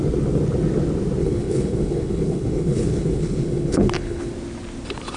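A steady low rumble, with one sharp clunk about three and a half seconds in as the jacked-up boat trailer wheel is rocked on its badly worn, super loose wheel bearing, and a few fainter clicks near the end.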